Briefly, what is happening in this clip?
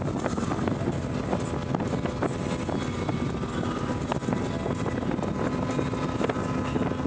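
Mercury outboard motor running steadily at speed, with a constant rush of wind and water.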